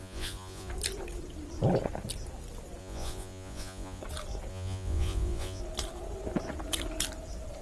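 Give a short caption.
Close-miked chewing and wet mouth smacks of a person eating rice with curry by hand.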